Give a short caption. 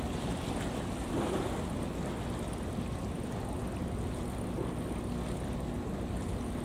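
Steady outdoor rumble and hiss of wind on the microphone and water at the waterside, with a faint steady hum underneath and a few small knocks.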